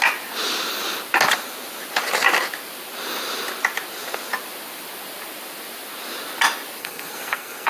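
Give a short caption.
Light, irregular clicks and taps of a 1:32 scale die-cast toy truck being handled and moved over carpet, with a few soft rustles in between.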